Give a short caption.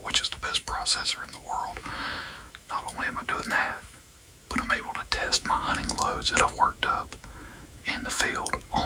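A man whispering in short phrases.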